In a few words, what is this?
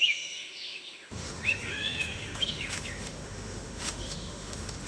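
bird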